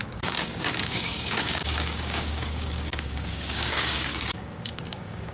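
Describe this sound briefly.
Corn flakes tipped from a crinkling foil bag into a glass cup.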